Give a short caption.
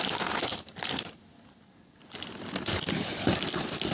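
Scissors cutting along the packing tape of a cardboard parcel, with the tape and cardboard tearing open in irregular bursts and short pauses.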